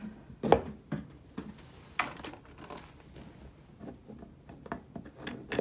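Scattered light clicks and plastic crinkles from handling a thin clear plastic heart-shaped dome and a hot glue gun, with a quick run of clicks near the end.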